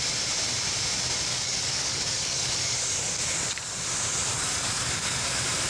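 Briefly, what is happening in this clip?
Steam locomotive L150, a GWR pannier tank, letting off a loud, steady hiss of steam.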